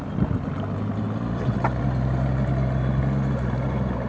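Small motorboat's outboard motor running under throttle, heard across the water as a steady low hum that comes up about one and a half seconds in.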